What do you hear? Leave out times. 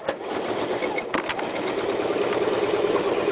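Toyota Super Jeans J34 sewing machine stitching through about eight layers of leather.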